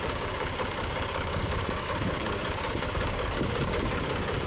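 John Deere farm tractor's diesel engine idling steadily.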